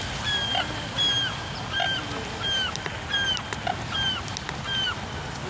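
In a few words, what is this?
waterfowl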